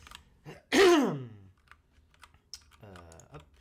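A single loud cough about a second in, its voice dropping in pitch. Light clicks of typing on a mechanical computer keyboard come before and after it.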